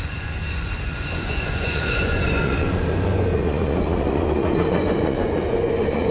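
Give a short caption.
Passenger train with stainless-steel cars approaching and running through the station at speed.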